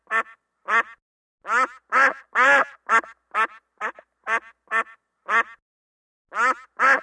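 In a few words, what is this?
duck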